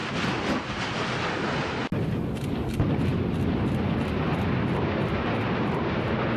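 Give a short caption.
Volcanic eruption: a loud, continuous roar of gas and ash venting from a crater.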